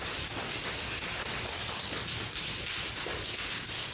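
Hands rubbing and stroking along the forearms and sleeves in a self-massage, a soft, irregular rustling and brushing of skin and cloth.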